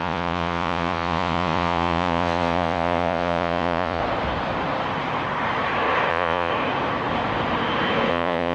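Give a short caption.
Boeing 777-300ER's GE90-115B jet engines at taxi power, a steady whining roar.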